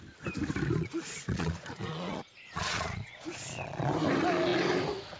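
A bear roaring in a series of rough growls, the longest and loudest near the end, cutting off suddenly about five seconds in.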